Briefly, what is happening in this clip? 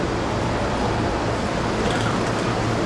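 Steady background noise of a busy railway station, a dense even wash of sound over a continuous low hum.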